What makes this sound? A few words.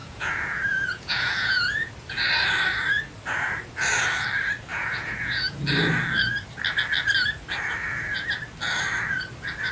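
cockatiel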